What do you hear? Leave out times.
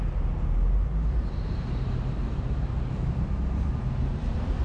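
Hotshot truck driving on the road: a steady low rumble of engine and road noise, the engine note shifting a few times.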